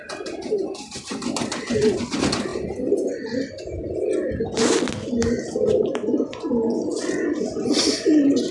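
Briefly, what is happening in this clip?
Several domestic pigeons cooing continuously, overlapping low coos.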